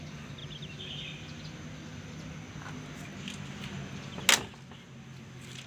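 A truck cab door shutting with a single sharp clack about four seconds in, over a steady low hum.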